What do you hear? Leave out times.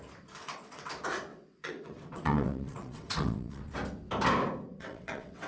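Irregular knocks and clanks of tools on the sheet-metal roof skin of a 1978 Datsun 280Z as it is worked loose from its spot welds, with louder clusters of blows a few times.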